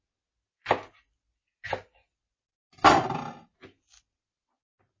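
Kitchen knife cutting red peppers on a plastic cutting board: three sharp knocks about a second apart, then a longer, louder crunch about three seconds in.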